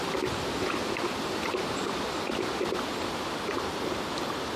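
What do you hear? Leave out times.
Newfoundland puppy lapping water from a plastic bucket.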